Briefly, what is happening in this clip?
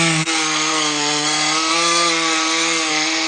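Stihl chainsaw felling a large dead hemlock, making the back cut through the trunk.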